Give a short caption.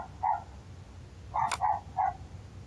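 A dog barking faintly in short yaps, in quick runs of three or four with pauses between, and a couple of sharp computer-mouse clicks among them.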